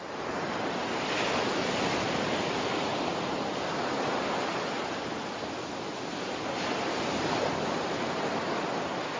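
Ocean surf: waves breaking and washing in a steady rushing noise that fades in over the first second and cuts away just before the end.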